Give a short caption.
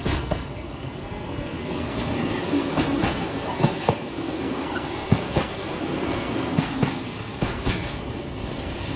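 A train passing close by: a steady rumble.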